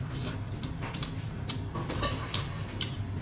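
Irregular small clicks and crackles of a cooked tiger prawn's shell being pulled apart and its meat dabbed in dipping sauce, over a steady low hum.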